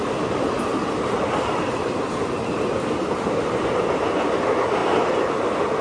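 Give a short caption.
Passenger coaches of an express train running through the station at speed, their wheels rumbling steadily on the rails.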